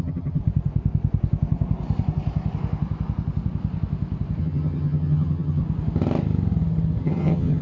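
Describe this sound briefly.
Suzuki Smash 115 single-cylinder four-stroke engine running through a Spyker aftermarket exhaust. It idles steadily.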